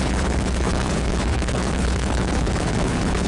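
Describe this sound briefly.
Road and wind noise of a moving car, picked up right beside the front wheel underneath the car. It is a loud, steady rush with a low hum under it, the level near full scale.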